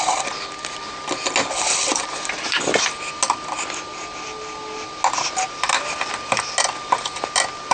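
Scattered light clicks and taps of a hand screwdriver turning the short screws that fix a thermostat base plate to the wall.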